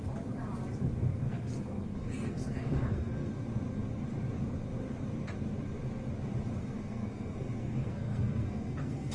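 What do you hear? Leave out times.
Siemens Avenio low-floor tram running on its track, heard from inside.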